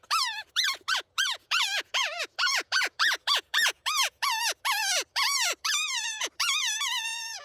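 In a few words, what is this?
predator call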